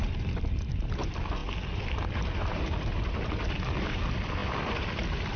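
Wind buffeting the GoPro Hero 7 Black's microphone as a Polygon Siskiu T8 mountain bike descends fast on a dirt and gravel trail. Tyre rumble runs beneath it, with many quick clicks and rattles from the bike.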